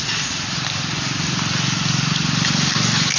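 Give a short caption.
A motor engine's low hum swelling and fading as it passes, with scattered light clicks and taps.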